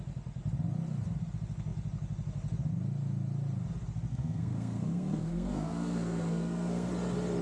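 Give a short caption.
Side-by-side UTV engine running at trail speed, its revs rising and falling again and again as the throttle is worked.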